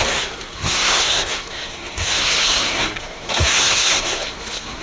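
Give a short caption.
A dry paper towel rubbed over a wall in a series of short strokes, wiping off the chalky residue left after stripping old wallpaper.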